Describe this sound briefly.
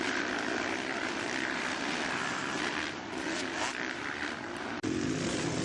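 Engines of several motocross dirt bikes running together on the track, a steady loud drone.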